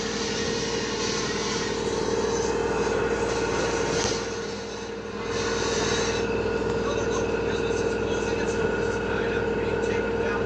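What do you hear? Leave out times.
LG direct-drive 8 kg front-loading washing machine on its 1200 rpm spin cycle: the drum spinning up.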